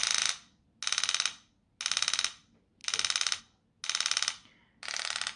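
Solenoid-driven engraving graver handpiece firing in controlled-pulse mode: six half-second bursts of rapid impacts, one about every second, with half-second pauses between.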